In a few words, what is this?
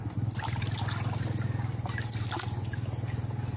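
water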